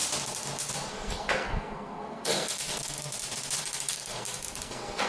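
MIG welder crackling in short runs on a thin car exhaust pipe. One run stops about one and a half seconds in, the next starts a second later and stops near the end, and a third begins just before the end. The runs are kept short because welding continuously burns holes through the thin metal.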